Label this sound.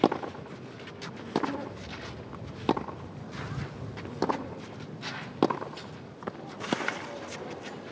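tennis ball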